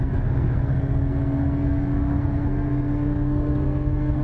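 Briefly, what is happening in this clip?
Nissan Skyline R33 GT-R's twin-turbo RB26 straight-six, fitted with GT-SS turbos, heard from inside the cabin under hard acceleration. The revs climb and drop back at each gear change.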